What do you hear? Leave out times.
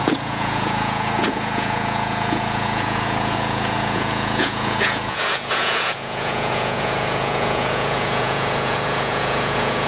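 Pressure washer's small engine running steadily while its jet of water hisses against a Willys engine block on an engine stand. The sound changes abruptly a few times.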